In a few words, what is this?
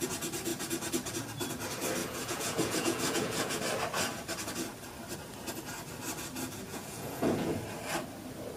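pencil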